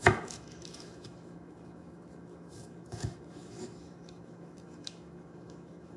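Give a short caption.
Chef's knife chopping tomatoes on a wooden cutting board: a few separate knocks of the blade on the board.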